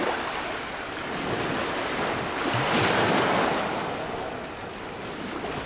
Soundscapes > Nature
Sea.Water.Wave.gull
Sea records with gull Recorded that sound by myself with Recorder H1 Essential